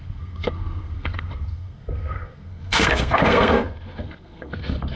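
Hands handling new shoes and their packaging: a few small clicks and taps, then a loud burst of rustling about three seconds in.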